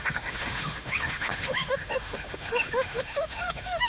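Several puppies whining and yipping: many short, high, rising-and-falling cries that overlap one another.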